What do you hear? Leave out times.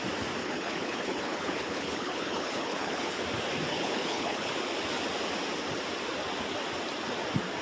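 Ocean surf washing over a rocky lava shoreline: a steady, continuous rush of water, with some wind on the microphone.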